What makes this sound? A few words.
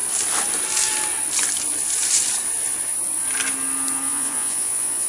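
car engine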